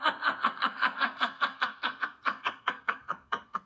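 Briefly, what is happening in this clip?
A woman laughing heartily and deliberately as a laughter exercise.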